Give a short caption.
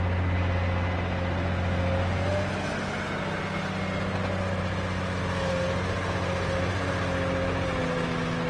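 Cat 385C LME excavator's diesel engine (a Cat C18) running steadily, a continuous drone with a high whine that wavers slightly in pitch.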